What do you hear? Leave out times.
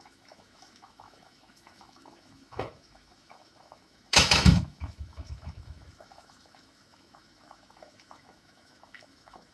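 Water boiling around a whole chicken in an open stainless steel pot, bubbling with faint irregular pops.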